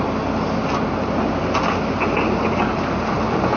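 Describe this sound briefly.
CAT 320D excavator's diesel engine running steadily under working load, with several louder clattering surges as soil and rock are dumped into a tipper truck's bed and the bucket digs into the spoil pile.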